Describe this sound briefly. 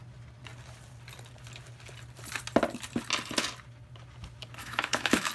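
Small hard objects clinking and rattling onto a desk as a cloth tote bag is emptied.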